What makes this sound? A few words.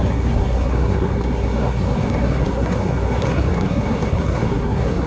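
utility vehicle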